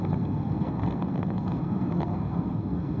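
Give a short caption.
Steady cabin noise inside a Boeing 767-300 in flight: the deep, even rumble of engines and airflow, unbroken throughout.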